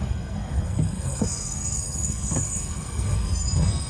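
Low, steady rumble with a few light knocks spread through it, from a plastic oil drain pan being handled under the car.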